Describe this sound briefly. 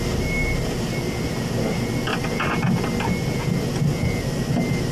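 Scattered metallic clicks and knocks from the wiper linkage being handled and fitted inside a Nissan Patrol's cowl top.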